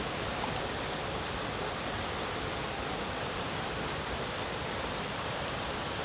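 Fast mountain river rushing over rocks and rapids, a steady continuous noise of whitewater. The river is running high, which the walkers put down to a floodgate opened upstream.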